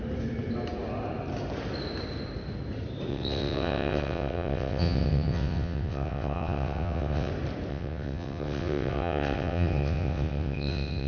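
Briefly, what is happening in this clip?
Badminton rackets striking a shuttlecock in a quick back-and-forth rally, a rapid string of sharp pops, with sneakers squeaking on the court floor several times, all echoing in a large hall.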